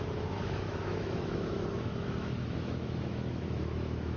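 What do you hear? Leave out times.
Twin-engine jet airliner's engines running loud as it rolls along a wet runway, a steady rushing roar with a droning engine tone underneath.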